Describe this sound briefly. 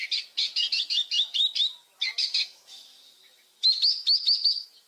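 Oriental magpie-robin singing.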